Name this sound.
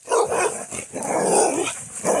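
dog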